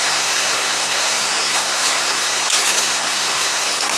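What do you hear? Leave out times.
Close handling sounds of a mushroom being trimmed with a knife among dry fallen leaves.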